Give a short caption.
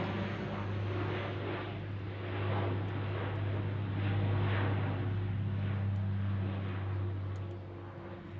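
Alenia C-27J Spartan's twin Rolls-Royce AE 2100 turboprops with six-bladed propellers, flying overhead: a steady low propeller hum with a rushing noise that pulses and swells.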